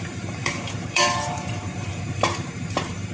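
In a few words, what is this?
pot stirring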